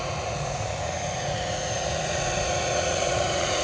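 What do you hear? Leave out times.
Scale MD 500D radio-controlled helicopter in flight, its motor and rotors making a steady high whine.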